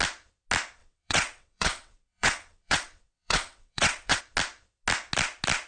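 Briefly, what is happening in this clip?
Sharp clap-like percussive hits in an edited soundtrack.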